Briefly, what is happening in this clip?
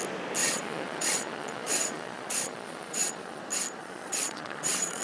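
Small spinning reel clicking in runs of short, sharp ticks as line is reeled in against a fighting fish, over a steady faint background hiss.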